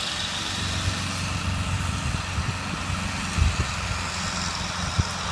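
Flatbed pickup truck's engine running as it drives slowly across soft beach sand, a steady low hum, heard from a distance. A few dull thumps come in the second half.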